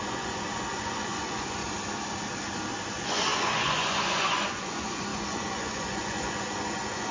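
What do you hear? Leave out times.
Thermwood five-axis CNC router running with a steady machine hum.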